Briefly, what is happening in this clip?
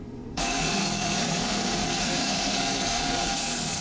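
Small CNC lathe turning free-cutting steel with a carbide insert, its spray mist coolant giving a loud, steady hiss under the hum of the spindle.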